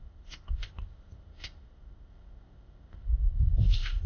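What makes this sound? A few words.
push button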